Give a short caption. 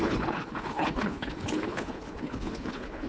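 Santa Cruz Heckler electric mountain bike riding over a rough dirt trail.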